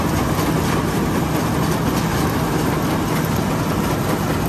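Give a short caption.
Somboon Pattana rice combine harvester running steadily, a continuous heavy engine drone with a low hum and mechanical clatter.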